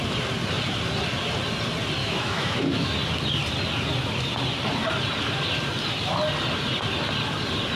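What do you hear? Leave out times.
Outdoor ambience: a steady high hiss with scattered short, faint bird calls, among them hens clucking.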